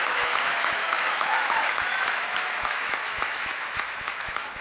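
A large dinner audience applauding. The clapping dies down steadily and thins to scattered single claps near the end.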